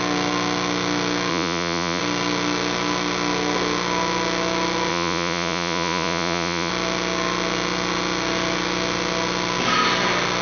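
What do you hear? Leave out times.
Steady electrical mains hum.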